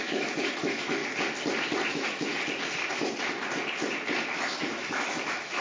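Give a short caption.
Small audience applauding: a dense, steady patter of hand claps.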